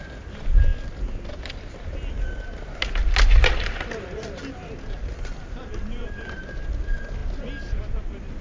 Créteil, France - Créteil Skaters
Skateboarders and roller-bladers practising outside the Mairie de Créteil; something straight out of Tativille.
13 March